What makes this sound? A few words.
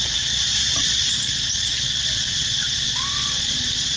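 insects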